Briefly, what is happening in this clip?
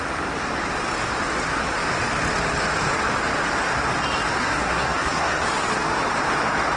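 Steady city street traffic: a continuous wash of passing cars' tyres and engines.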